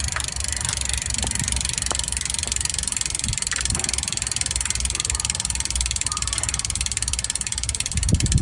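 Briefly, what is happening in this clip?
Shimano Dura-Ace C24 rear hub freewheeling as the wheel spins: a rapid ticking of the freehub ratchet that slows as the wheel coasts down.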